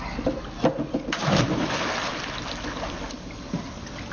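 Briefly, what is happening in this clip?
Person plunging into a swimming pool.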